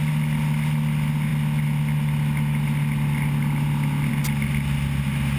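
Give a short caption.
Motorcycle engine running steadily at cruising speed, heard on board with wind and road noise.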